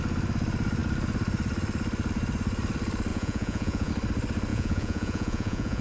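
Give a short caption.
Dirt bike engine running at trail speed, its revs rising and falling as it picks over rough, rocky ground.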